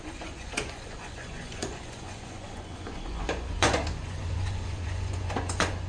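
Steel ladle mashing soft cooked toor dal in a pressure cooker, knocking against the pot's metal side about once a second. A low hum swells in the middle.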